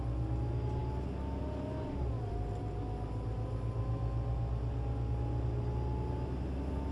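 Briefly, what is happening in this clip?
Solaris Urbino 18 IV articulated bus's DAF diesel engine and Voith Diwa 6 automatic gearbox heard from inside the bus as it accelerates.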